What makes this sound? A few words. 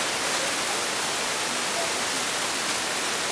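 hiss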